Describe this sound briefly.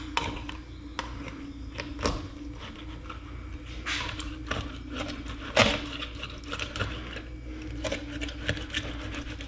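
Knife cutting and scraping through a bluegill on a wooden board: irregular clicks, taps and short scrapes as the blade works along the fish.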